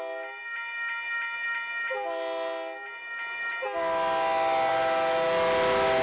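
Freight diesel locomotive's air horn sounding three blasts at a level crossing, two short and then one long, the long one joined by the rumble of the locomotive passing. A crossing bell rings steadily underneath and carries on after the horn stops.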